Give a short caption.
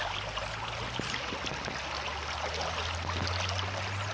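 Shallow river water flowing and rippling over stones, a steady rush of water.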